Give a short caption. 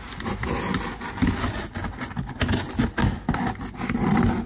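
Blue-and-gold macaw making short calls, mixed with rustling of packing paper and cardboard and knocks of toys being moved in the box.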